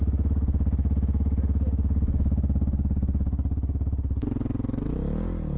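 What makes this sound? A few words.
dirt bike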